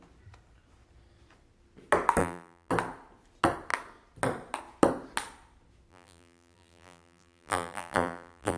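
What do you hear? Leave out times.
Table-tennis rally.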